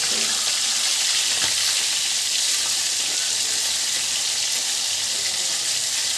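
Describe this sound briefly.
Rohu fish steaks sizzling steadily in hot oil in a kadhai, with a few light taps and scrapes of a metal slotted spoon as the pieces are turned.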